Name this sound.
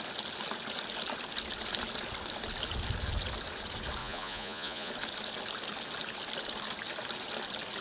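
stream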